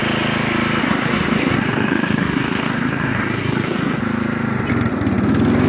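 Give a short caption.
Murray lawn mower engine running steadily while it picks up and bags leaves, with a dry crackle over the engine.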